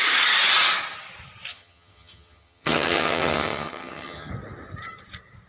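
Two firecracker bangs about three seconds apart, set off at the surface of a pond. Each trails off over a second or two, and the second has the sharper start.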